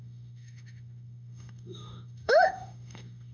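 A young child's single short, high-pitched vocal sound, rising in pitch, about two and a half seconds in.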